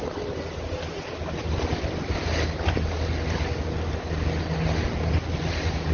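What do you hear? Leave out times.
A motor launch's engine running steadily under way.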